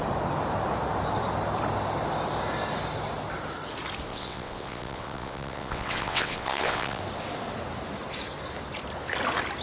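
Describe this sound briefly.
Ducks quacking in short calls now and then.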